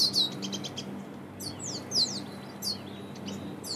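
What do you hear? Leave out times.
Wild turkey poults peeping.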